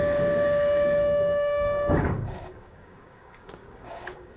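Door-closing buzzer of a Kyoto Municipal Subway 20 series train, a steady buzzing tone that stops about two seconds in, ending in the thud of the sliding doors shutting. A few faint clicks follow.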